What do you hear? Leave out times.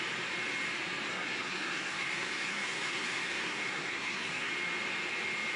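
Thomas washing vacuum cleaner running steadily with a high whine, its floor nozzle wet-cleaning a tiled floor. Its noise is very loud.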